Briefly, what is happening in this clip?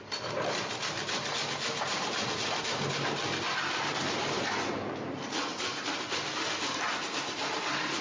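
White radish (mooli) being grated by hand on a flat stainless-steel grater into a steel bowl: quick, steady back-and-forth rasping strokes.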